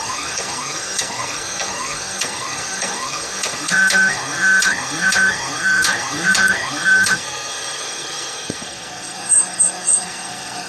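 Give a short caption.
3D printer's stepper motors moving the print head and bed, in a series of short rising whines punctuated by sharp clicks, over a faint steady hum.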